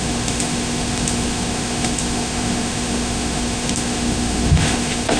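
Scattered faint clicks from computer mouse and keyboard use over a steady electrical hum and hiss, with a soft low thump about four and a half seconds in.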